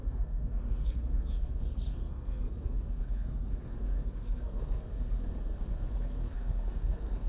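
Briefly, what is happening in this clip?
Steady low rumble of engine and road noise heard from inside the cabin of a harness-racing starting-gate car as it drives along the track.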